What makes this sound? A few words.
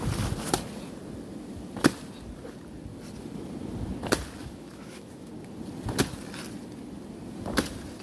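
chopping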